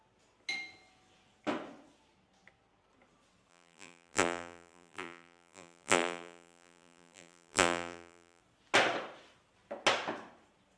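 Claw hammer blows on a miniature brass cannon's carriage during assembly: about a dozen sharp strikes at an uneven pace, each with a short metallic ring, the early ones light and the loudest in the second half.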